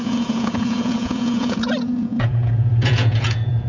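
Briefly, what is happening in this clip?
Tap water running into a sink while dishes are washed, with a steady hum under the rush.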